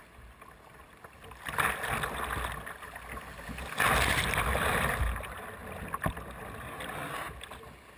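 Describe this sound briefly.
Whitewater rapids rushing and splashing against a kayak's bow as it runs the channel.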